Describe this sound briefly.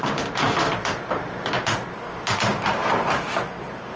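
Hand assembly of a CNC machine's aluminium frame: metal rails and hardware knocking and clattering, with Allen-key work on the bolts.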